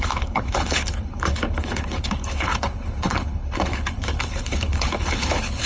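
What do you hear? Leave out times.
Small plastic bead bottles clicking and clattering against each other and the clear plastic case as they are picked up and set down in rows.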